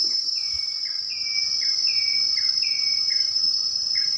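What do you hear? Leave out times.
Tropical insects, crickets or cicadas, keeping up a steady high-pitched drone.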